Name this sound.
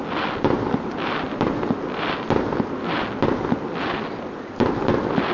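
fireworks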